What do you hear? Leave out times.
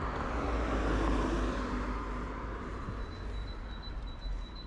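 City road traffic heard from a moving bicycle, over a steady low rumble.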